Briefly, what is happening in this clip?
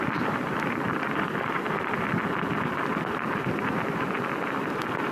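Kickbike wheels rolling over wet asphalt, a steady crackling rush with many small scattered clicks and taps.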